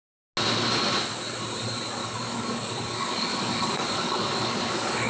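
Steady din of an aquarium life-support pump room: many large electric water pumps and filtration equipment running together, a constant hum with a steady high whine over it. It starts suddenly about half a second in.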